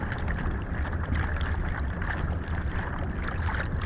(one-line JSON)
{"title": "Lithuania, inside small dam", "date": "2021-05-15 19:45:00", "description": "Beyond white noise. Small dam recorded with two mics at once: hydrophone submerged and geophone just on earth on water line.", "latitude": "55.16", "longitude": "25.36", "altitude": "174", "timezone": "Europe/Vilnius"}